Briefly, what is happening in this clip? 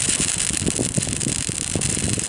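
Wire-feed welding arc sizzling continuously as a seam is run along the joint between two steel shipping-container roofs.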